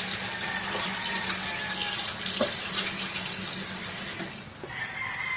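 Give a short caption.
Kitchen tap running into a plastic basin while sweet potato leaves are rinsed by hand, water splashing over the leaves.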